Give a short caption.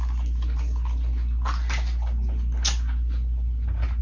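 Close-up eating sounds: chewing and crunching of salad, with a few sharp clicks from utensils and plastic food containers, over a steady low hum.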